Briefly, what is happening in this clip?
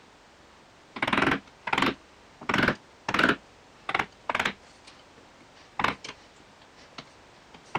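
Narrow chisel pared by hand into the hole of a small beech-wood block, squaring the hole's entrance: a series of short cutting strokes, often two in quick succession, at uneven intervals.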